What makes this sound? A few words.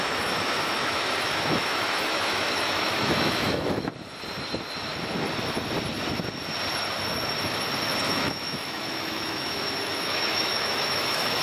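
diesel locomotive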